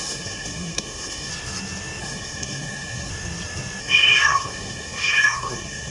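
A cat meowing twice, about three and a half and five seconds in, each meow short with a slightly falling pitch, over a steady faint high tone.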